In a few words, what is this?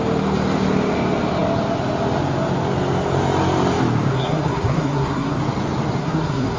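dump truck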